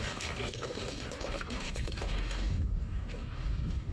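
Liquid pouring in a steady stream from a plastic jug into fluid already in a plastic bucket, splashing continuously.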